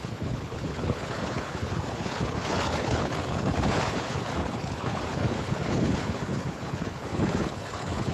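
Wind buffeting the microphone of a camera riding along on a mountain bike, a loud rushing noise that surges and eases in uneven gusts.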